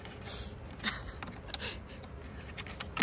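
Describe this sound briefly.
Turn latches and the plastic cover of a camper van's exterior refrigerator access panel being worked open by hand.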